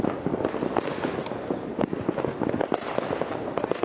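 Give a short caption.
Firecrackers going off in a dense crackle of rapid, overlapping pops.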